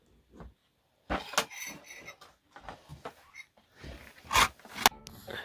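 A ceramic mug and plate being lifted and carried away: several light clinks and knocks of china, with rustling between.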